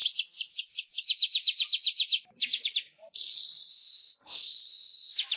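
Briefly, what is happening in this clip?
Weaver (burung manyar) singing.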